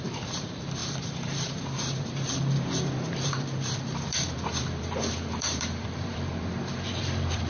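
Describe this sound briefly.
Knurled knob on a Ricohflex twin-lens reflex camera being turned by hand. Faint ticking comes first.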